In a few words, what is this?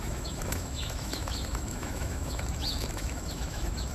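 pigeon wings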